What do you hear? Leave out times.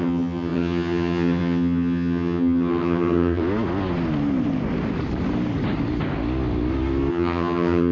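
Yamaha YZ250F's 250 cc four-stroke single-cylinder engine heard from on board the bike under race riding, its pitch climbing and dropping over and over as the throttle opens and shuts and the gears change.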